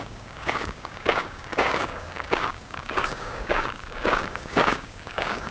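Footsteps of one person walking at a steady pace on dry, gritty dirt, a little under two steps a second.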